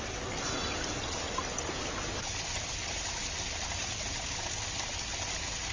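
Running water of a small forest stream and trickling waterfall: a steady splashing hiss that shifts slightly about two seconds in and cuts off suddenly at the end.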